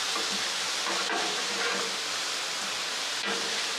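Vegetables sizzling on a Blackstone flat-top griddle, steaming in freshly poured chicken stock. Metal spatulas clack on the steel three times: at the start, about a second in, and near the end.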